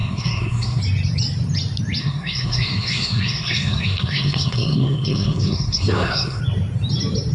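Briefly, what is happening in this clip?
Many small birds chirping and whistling over a low, steady background rumble.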